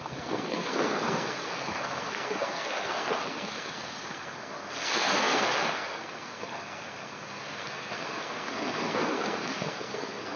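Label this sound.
ocean waves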